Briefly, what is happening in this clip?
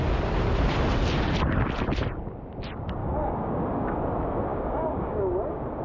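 Ocean surf breaking and washing over rocks, a steady rush of noise, with wind buffeting the microphone.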